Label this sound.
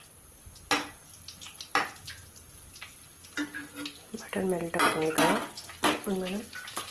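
cookware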